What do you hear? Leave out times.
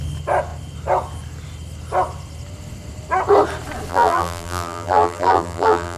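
A dog barking on and off: short single barks and quick runs of two or three, over a steady low hum.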